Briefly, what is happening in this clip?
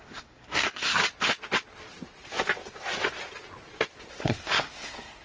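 Camping gear being set down and shifted on a paper-covered tent floor: irregular light knocks of plastic containers and crinkling of the paper underfoot.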